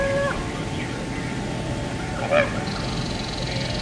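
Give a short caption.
Common raven calling: a series of faint, varied short calls.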